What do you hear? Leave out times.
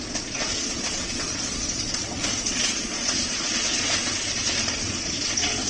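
Fried black pomfret pieces sizzling steadily in hot oil in a kadai, with light scrapes and taps of a wooden spatula in the pan as the finished fish is lifted out.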